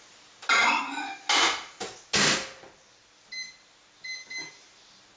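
Countertop microwave oven being loaded and started: three sharp clunks as a bowl goes in and the door is shut, then three short beeps from the keypad as the time is set.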